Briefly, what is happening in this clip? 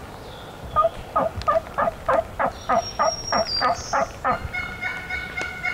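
Wild turkey calling.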